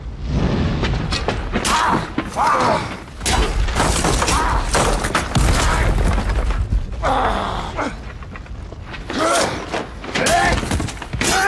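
Heavy thuds and crashing of falling stone and rubble, with a deep rumble, amid repeated impacts. Grunting and groaning from a man's voice comes in near the end.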